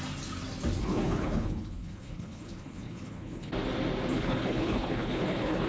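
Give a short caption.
Flood coolant spraying and splashing over an aluminium Subaru EJ22 engine block while a CNC machining centre bores a cylinder.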